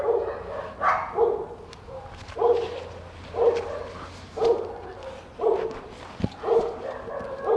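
A dog barking steadily, about one bark a second.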